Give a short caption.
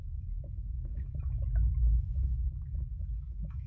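Water moving around a phone held underwater, heard as a muffled low rumble with scattered clicks and knocks.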